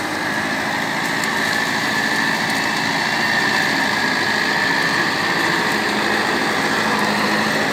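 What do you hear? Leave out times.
Tractor engine working under load, driving a heavy-duty super seeder whose rotor tills the soil as it goes. The steady running grows louder as the tractor comes closer.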